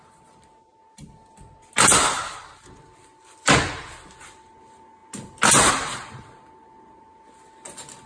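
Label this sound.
nail gun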